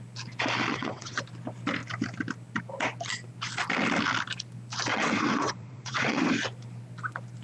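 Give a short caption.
Palette knife scraping modeling paste across a stencil on a canvas, in a series of short, faint strokes.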